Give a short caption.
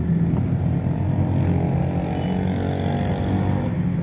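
Steady engine noise of motor vehicles running close by, a low hum that swells and eases. A few faint knocks of a knife on a wooden chopping block.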